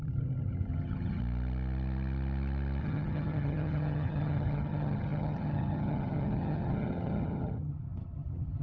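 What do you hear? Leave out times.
Proton Waja's aftermarket S-Flow exhaust with extractor headers, idling.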